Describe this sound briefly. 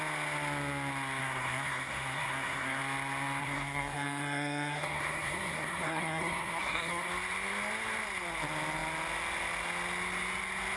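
Van Diemen Formula Renault R98 single-seater's engine heard onboard under race load, its revs rising and falling through the gears and corners.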